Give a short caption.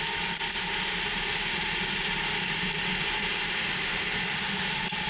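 Racing kart's engine running at speed from on board, with a steady mechanical rattle.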